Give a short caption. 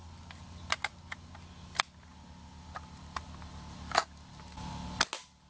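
Daisy Grizzly single-pump BB air rifle firing repeatedly at soda cans: four loud sharp shots, with lighter clicks and ticks between them.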